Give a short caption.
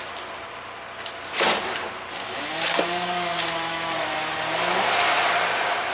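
A distant engine running, its pitch shifting up and down, with a few sharp knocks close by.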